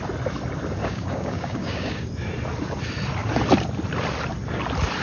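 Shallow water sloshing softly around someone wading, with a few faint splashes.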